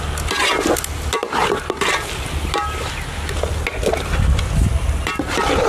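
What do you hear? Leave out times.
Metal ladle stirring and scraping chicken pieces and masala in a large aluminium pot, with frequent scrapes and knocks over a frying sizzle.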